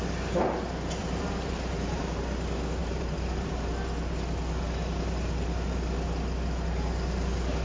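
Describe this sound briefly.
Boat engines running with a steady, loud low drone and constant hum.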